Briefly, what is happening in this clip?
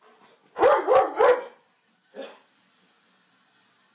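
Doberman barking loudly in short, separate barks: one.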